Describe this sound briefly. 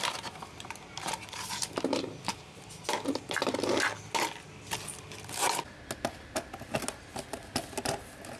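Hands handling the plastic parts and wiring of a disassembled table fan, giving a run of sharp clicks and knocks.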